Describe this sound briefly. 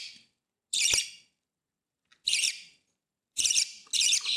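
Budgerigar chirping in short, high chirps separated by brief silences.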